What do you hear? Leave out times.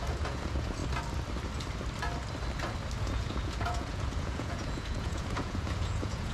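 Steady rain falling, with many individual drops pattering and dripping, and a few faint bird chirps.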